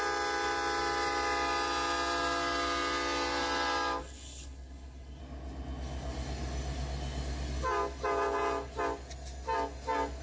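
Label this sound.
train horn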